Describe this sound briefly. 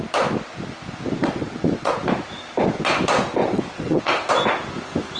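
Small hammers driving nails into plywood speaker-box panels: quick, irregular taps, more than one hammer at once.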